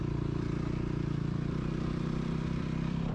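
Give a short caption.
Off-road vehicle engine running while riding along a dirt trail. Its pitch rises and falls with the throttle.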